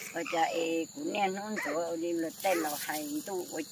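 A woman speaking in Hmong, with a steady high insect drone behind.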